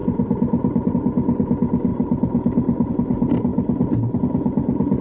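Small motorcycle engine running steadily at low revs, with an even pulsing beat of about a dozen beats a second.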